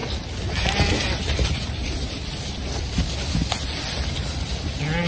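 Zwartbles sheep bleating: a faint call about a second in, then a loud, quavering bleat near the end.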